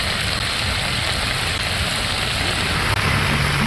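Heavy rain pouring down on pavement, a steady dense hiss. About three seconds in, the low hum of vehicle engines in traffic joins the downpour.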